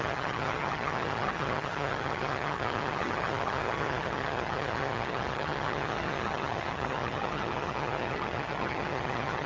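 Small river flowing: a steady rushing of water.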